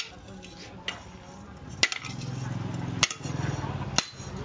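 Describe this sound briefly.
Hand hammer striking a steel blank cut from a tractor plough disc, held in tongs on a steel post anvil.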